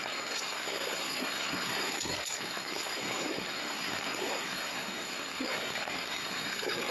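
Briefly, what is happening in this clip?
Steady rain falling.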